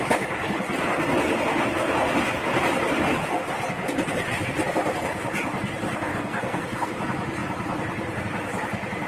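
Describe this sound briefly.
Indian Railways express train running at speed, heard from aboard the coach: a steady noise of the wheels on the rails and the coach rattling.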